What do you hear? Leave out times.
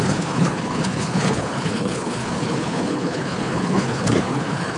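A car driving along a city road, heard from inside: steady engine and tyre hum.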